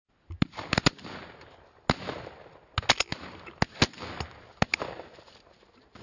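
Shotgun fire from several guns at a pheasant shoot: about ten sharp reports in quick succession, starting about half a second in, some in close pairs and some louder and nearer than others, each with a short echoing tail.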